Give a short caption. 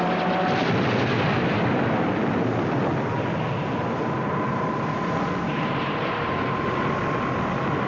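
Naval air-battle sound: aircraft engines droning under a dense, steady roar of gunfire and explosions.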